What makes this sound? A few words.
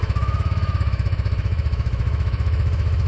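scooter engine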